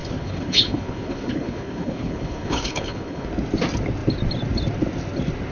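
Silvereyes pecking at a seed cake on a wooden feeder: irregular soft taps and clicks of beaks on seed and wood. A few short, faint high chirps come about two-thirds of the way through.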